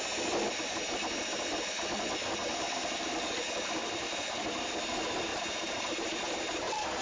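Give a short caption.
Electric hand mixer running steadily, its twin wire beaters whisking egg yolks and oil into mayonnaise in a stainless steel bowl.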